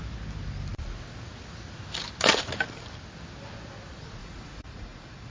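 A dry stick snapping: a short burst of sharp cracks and splintering about two seconds in. A low rumble stops about half a second in.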